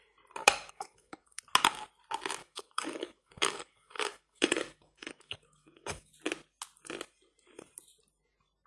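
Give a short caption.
A lump of hard natural eating chalk ('Badger' chalk) being bitten and chewed close to the microphone: sharp, crisp crunches in clusters of rapid bites with short pauses between them.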